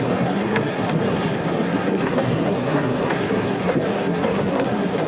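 A slow-moving train running over the track: the steady rumble of wheels on rail with irregular clatter, heard from an open car riding behind the locomotive.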